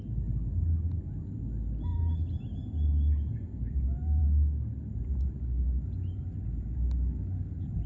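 Wind rumbling and buffeting on the microphone in uneven gusts, with faint bird chirps and a few short calls over it outdoors.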